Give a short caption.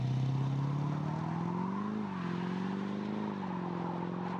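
Chevrolet pickup truck's engine running hard as it launches with its rear tyres spinning and scrubbing.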